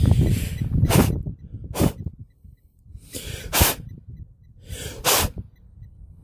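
Fingers rubbing soil off a freshly dug metal button: about five short scraping rubs with pauses between them, after a low rumbling rustle at the start.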